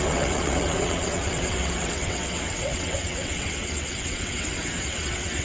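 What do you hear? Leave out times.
Night insects, crickets among them, chirring steadily, over a low steady rumble.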